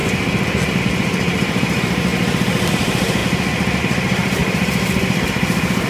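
A small engine idling steadily, with an even low pulsing that does not change.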